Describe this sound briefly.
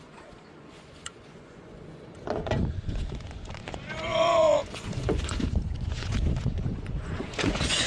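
A small john boat being pushed over a grassy bank.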